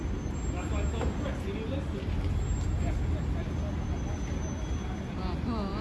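Steady low rumble of city street traffic, with scattered voices from people on the sidewalk and one voice calling out near the end.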